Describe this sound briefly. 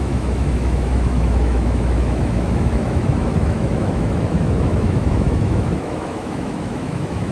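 Steady rushing of a glacial river below the bridge.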